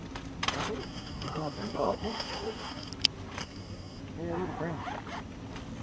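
Indistinct low voices talking over a steady low hum, with one sharp click a little past halfway.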